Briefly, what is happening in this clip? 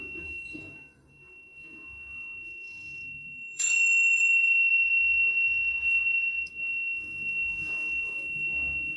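A small metal chime struck and ringing with one high, clear tone that slowly fades.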